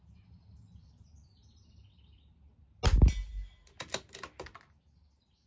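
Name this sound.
rifle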